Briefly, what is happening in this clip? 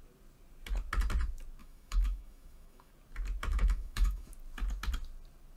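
Typing on a computer keyboard in short, irregular runs of keystrokes with pauses between them.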